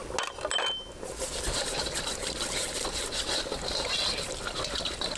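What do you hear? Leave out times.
Water trickling and running steadily, with a few sharp knocks and clicks.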